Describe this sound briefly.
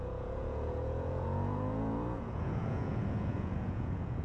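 Harley-Davidson Pan America 1250's V-twin engine pulling hard on the road, its pitch climbing several times as it revs up through the gears, over a steady rush of wind.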